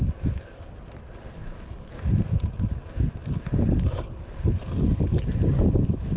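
Wind buffeting the microphone of a chest-mounted GoPro on a moving road bike, in irregular low gusts that grow louder about two seconds in, over the sound of the tyres rolling on asphalt.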